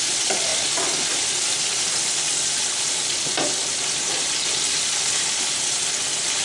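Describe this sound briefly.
Breaded chicken pieces deep-frying in hot oil on medium heat: a steady bubbling sizzle. About five sharp clicks of metal tongs stand out as the pieces are turned over.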